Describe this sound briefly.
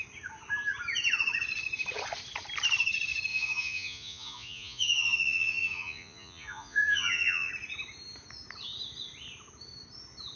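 Birds singing.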